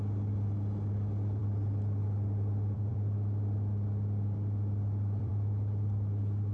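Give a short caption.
Cabin drone of a Bombardier Dash 8 Q400's Pratt & Whitney PW150A turboprops, heard from a seat beside the engine during the descent to landing: a steady low propeller hum with a fainter tone an octave above it, over a rush of engine and airflow noise.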